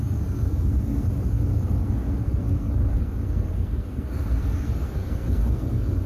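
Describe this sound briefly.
Steady low road and engine rumble heard inside the cabin of a moving van-type car.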